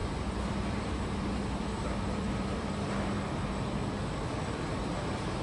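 Steady noise of factory machinery and ventilation, with a constant low hum and no distinct events.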